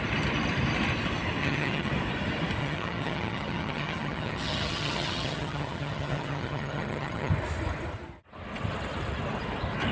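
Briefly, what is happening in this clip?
Yellow track-maintenance rail vehicle, a motor trolley with flat wagons, running along the tracks with steady engine and wheel noise.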